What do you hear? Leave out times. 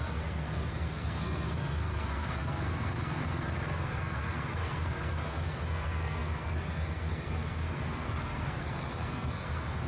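A train passing behind the trees.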